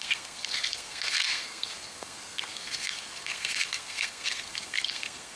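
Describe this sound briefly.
Handling noise from a phone-shaped magic wallet toy: its stiff green panels click and tap against each other and the ribbons rustle as it is taken apart and put back together, in an irregular run of short sharp clicks.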